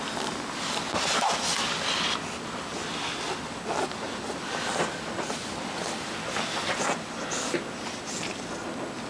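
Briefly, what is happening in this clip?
A cat rubbing its face against and mouthing a fabric catnip pillow on carpet.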